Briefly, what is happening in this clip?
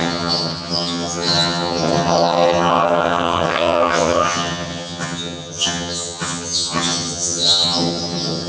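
Basketball game sounds in a large sports hall: the ball bouncing on the court among scattered knocks, with shouting voices of players and spectators several times, all carrying the hall's echo.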